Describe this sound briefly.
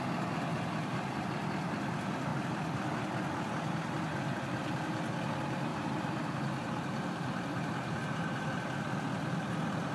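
Tow truck engine idling steadily.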